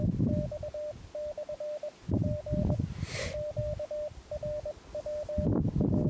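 Morse code (CW) from a portable amateur radio transceiver: a single mid-pitched tone keyed in dots and dashes, over irregular bursts of low rumbling noise.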